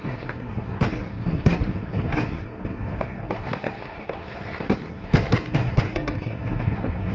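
Fireworks display: a run of sharp bangs from bursting shells at irregular intervals, thickest in a dense cluster about five to six seconds in, over a continuous din, recorded on a mobile phone.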